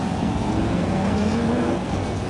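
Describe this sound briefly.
BriscaF1 stock car V8 engines running on the track.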